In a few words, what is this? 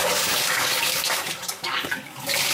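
pouring water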